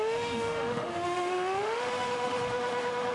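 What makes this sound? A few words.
motorcycle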